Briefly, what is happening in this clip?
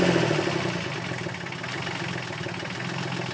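Volvo Penta 2030 three-cylinder inboard diesel running steadily after an oil, filter and coolant service.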